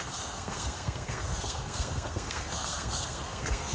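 Footsteps on a paved stone path at a walking pace, about two steps a second, over a low rumble.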